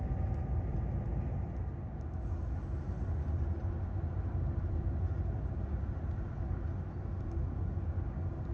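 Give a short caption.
Tour coach under way: a steady low engine and road rumble.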